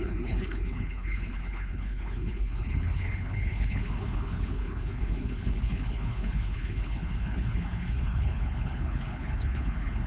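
Train rumbling steadily, with a thin high squeal from about one second to about three and a half seconds in.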